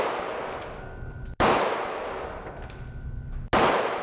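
Handgun fired three times, about two seconds apart: the first shot right at the start, then one about one and a half seconds in and one near the end. Each crack is followed by a long echo that dies away in the indoor range.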